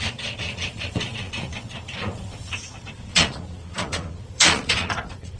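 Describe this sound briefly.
Irregular metallic clicks, clinks and knocks of bolt hardware being handled and fitted by hand to a steel trailer frame, as washers and flange nuts go onto the bolts.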